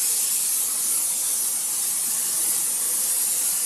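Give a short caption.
Gas brazing torch flame burning with a steady hiss as it heats the edge of a steel hammer to braze on a hardfacing alloy.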